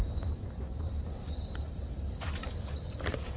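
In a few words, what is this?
footsteps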